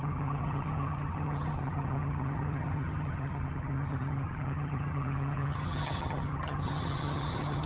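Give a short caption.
Steady low drone of a motor running at constant speed.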